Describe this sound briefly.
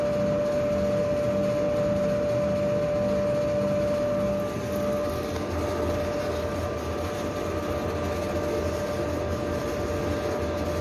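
Laser engraver raster-engraving wood: a steady machine hum with a constant high tone, and a regular pulsing as the head sweeps back and forth.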